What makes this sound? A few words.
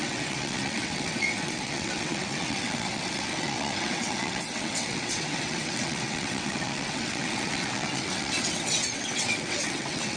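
freight train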